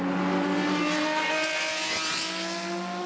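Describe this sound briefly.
Lamborghini Essenza SCV12 track cars' naturally aspirated V12 engines at high revs as the cars pass one after another, the sound swelling and fading several times.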